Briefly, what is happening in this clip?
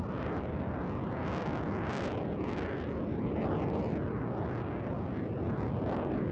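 Loud jet aircraft noise.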